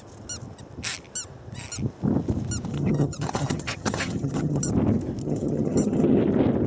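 Squeaky toy squeaked again and again as a wire fox terrier carries and chews it in its mouth, giving many short, high squeaks. From about two and a half seconds in, a low rush of wind noise on the microphone grows louder and drowns the squeaks.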